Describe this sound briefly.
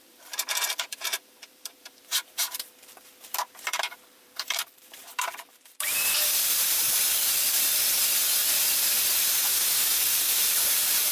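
DeWalt jobsite table saw running with its dust-extraction hose, a steady hiss.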